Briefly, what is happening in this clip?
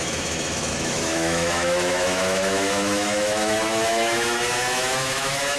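Kawasaki AR93, a single-cylinder two-stroke AR50 with a 93 cc big-bore kit, running on a roller dyno.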